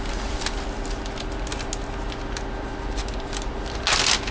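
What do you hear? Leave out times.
A clear plastic bag around a packaged jersey crinkling and rustling as it is handled and opened.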